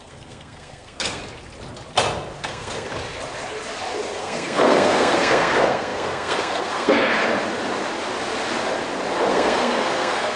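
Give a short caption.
Newcomen atmospheric steam pumping engine working on its automatic valve gear: a few sharp mechanical clanks.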